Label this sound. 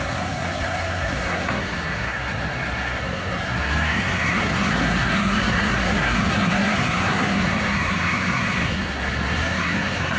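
telehandler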